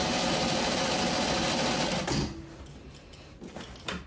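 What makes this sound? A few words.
sewing machine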